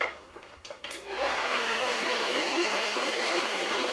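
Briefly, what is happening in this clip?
Several Hoover upright vacuum cleaners running at once, their motors whining together in a dense, steady drone.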